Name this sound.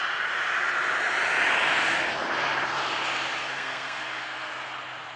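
vehicle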